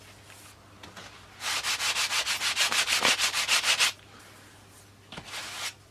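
Sandpaper on a wooden sanding block rubbed back and forth over a thin balsa sheet in quick strokes, about five or six a second, for two or three seconds after a softer start, then stopping. This is a light sanding of a freshly glued balsa joint.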